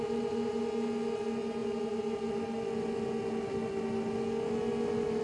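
QAV250 quadcopter's Lumenier 2000 kv brushless motors spinning Gemfan 5x3 props at cruising throttle, giving a loud, steady whine of several close pitches that drift slightly up and down as the throttle changes.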